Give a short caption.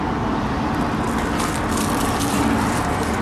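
Clear plastic film crinkling as it is pulled off a plastic food bowl.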